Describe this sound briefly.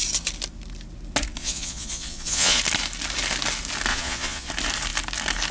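Hands crushing and squeezing gym chalk powder and chunks: irregular crunching and crumbling crackles.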